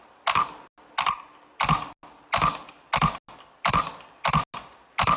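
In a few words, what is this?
knocks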